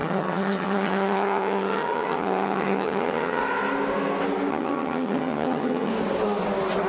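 Several DTM touring cars' 4-litre V8 engines running hard together through the curve, their notes overlapping, pitch climbing as they accelerate and one dropping away about two thirds of the way through.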